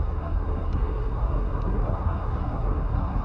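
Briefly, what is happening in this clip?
Steady cabin noise from a Volkswagen Saveiro pickup with a 1.6 AP four-cylinder engine, cruising on a highway: a constant low rumble of engine and tyres, with a few faint clicks.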